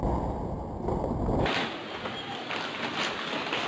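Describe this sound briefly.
Snack eating close to the microphone: scattered sharp crinkles and crunches from a plastic chip bag being handled and chips being chewed.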